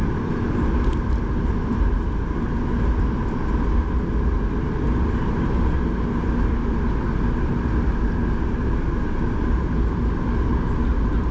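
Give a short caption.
Cabin noise of a Boeing 737 MAX 8 taxiing, heard from a window seat beside its CFM LEAP-1B engine at low taxi power: a steady hum with a few steady whining tones over a low rumble.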